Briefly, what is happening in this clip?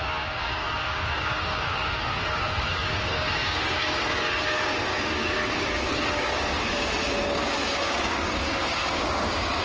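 Four CFM56 turbofan engines of an Airbus A340-300 running at takeoff power as the airliner accelerates past on its takeoff roll.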